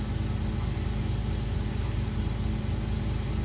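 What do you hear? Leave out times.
LiAZ-5292.71 city bus heard from inside the cabin while driving: steady engine hum and road rumble.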